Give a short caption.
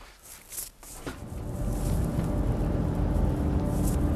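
Headphones being handled.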